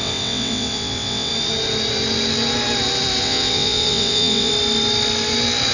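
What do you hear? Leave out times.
Homemade remote-control helicopter in flight: a small electric motor's high whine with rotor whir, its pitch wavering slightly as the throttle changes.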